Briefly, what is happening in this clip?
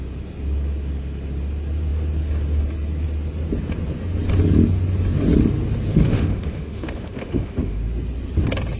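An off-road vehicle's engine running at crawling speed, a low rumble that swells and eases, with several knocks and rattles from the vehicle lurching over rocks and ruts.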